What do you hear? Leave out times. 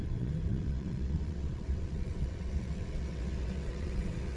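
Low, steady rumble of an idling car heard from inside the cabin.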